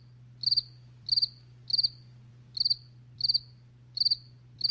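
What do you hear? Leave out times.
A cricket chirping.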